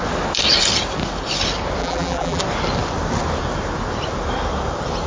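Recurve bow and arrows in use while shooting: a sharp knock with a short rustle about half a second in, then a single sharp click about two seconds later.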